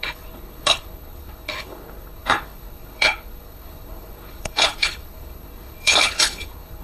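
Serving tongs clicking and clinking against a bowl and serving dish while fried potato and carrot strips are lifted out, in scattered short, sharp strokes, the loudest few coming close together near the end.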